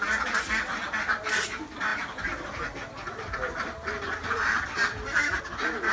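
A large flock of domestic ducks quacking continuously, many short calls overlapping into a steady chatter.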